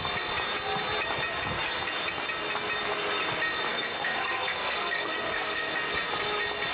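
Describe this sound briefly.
Many people across the neighbourhood clapping together, making a loud, dense, continuous clatter. Steady ringing tones run through it.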